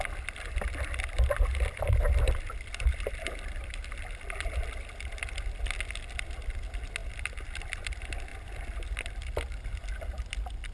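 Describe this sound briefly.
Water heard underwater through a submerged camera.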